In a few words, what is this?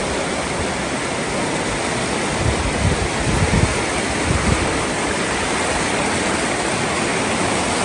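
river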